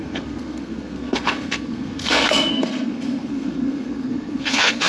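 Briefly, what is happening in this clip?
Shuffling steps in wet slush.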